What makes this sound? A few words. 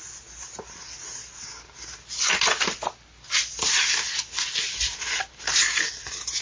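paper sheets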